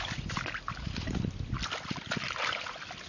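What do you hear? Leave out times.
Hands splashing and scooping in shallow, muddy water at a bank's edge: irregular small splashes and trickles.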